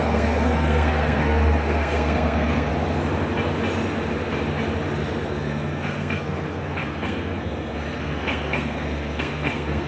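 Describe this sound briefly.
LHB passenger coaches of the Rajdhani Express running past at speed, their wheels clicking over rail joints in a steady clickety-clack.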